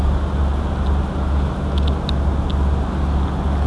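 Steady low rumble of outdoor urban background noise, with a few faint clicks about two seconds in, in keeping with a camera's setting dials being turned.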